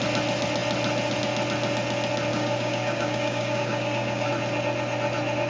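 Metal lathe running with a steady hum and whine while a high-speed steel boring bar on slow power feed cuts the bore of a drive sprocket. A rapid, even ticking runs through it from the interrupted cut, as the tool crosses the keyway on every turn.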